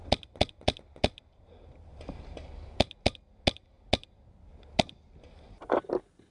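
Paintball markers firing: about nine loud, sharp pops in uneven strings, four in quick succession, then four more, then a single shot, followed by two duller knocks about five and a half seconds in.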